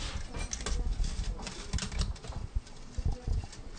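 A run of small clicks and rattles from an acoustic guitar's bridge pins being levered out with string cutters while the slack strings are handled.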